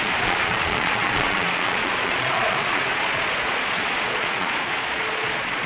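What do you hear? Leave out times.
Large crowd cheering and clapping. It makes a dense, even, rain-like noise with a few single voices briefly standing out, and slowly fades.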